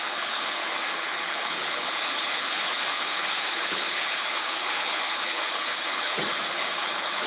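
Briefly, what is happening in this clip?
Lockheed C-5M Super Galaxy's turbofan engines running, a steady loud jet noise with a high whine.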